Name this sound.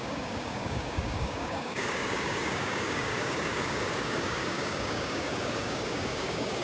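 water cascade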